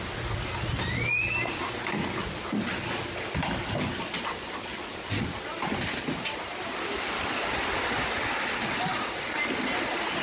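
Scattered sharp knocks and clunks of a person and a Great Dane moving about in a small boat moored at a dock, with a short rising squeak about a second in.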